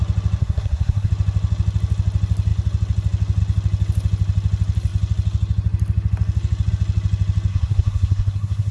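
Small engine running steadily at an even speed, with a fast, regular pulse and no revving.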